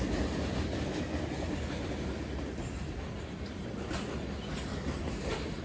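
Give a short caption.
A freight train's cars (covered hoppers, boxcars) rolling past: a steady rumble of steel wheels on rail.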